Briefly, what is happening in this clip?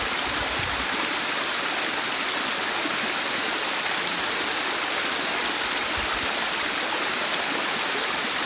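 Narrow hillside waterfall splashing down a rocky gully into a shallow stream: a steady, even rushing murmur.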